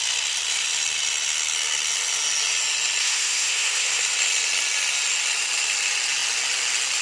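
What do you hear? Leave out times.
Cordless angle grinder cutting a square opening into a pipe: the motor starts suddenly and runs steadily under load, a loud, high-pitched cutting noise.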